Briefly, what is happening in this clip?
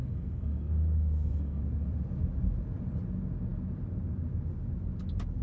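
Steady low rumble of a car's engine and tyres heard from inside the cabin while driving slowly in city traffic.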